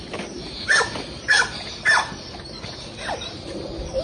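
A puppy whining: three short high cries falling in pitch, about half a second apart, then a fainter one near the end.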